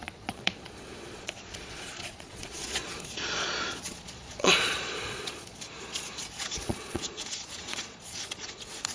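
Hands rustling and scraping in loose substrate while artificial plants are pushed in, with a few brief swishes and scattered small clicks and knocks.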